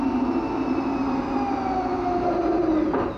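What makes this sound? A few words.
power drill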